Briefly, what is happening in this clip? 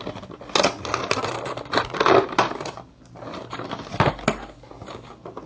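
Cardboard box and plastic packaging being handled and opened.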